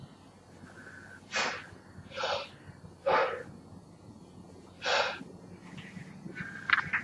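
Four short, forceful breaths of a man doing barbell back squats, each a brief hiss, coming about a second apart and then after a longer gap. A few faint clicks follow near the end.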